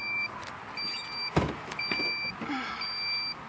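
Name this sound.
car warning chime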